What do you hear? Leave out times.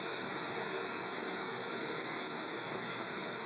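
Jet engines idling, a steady whining hiss that does not rise or fall.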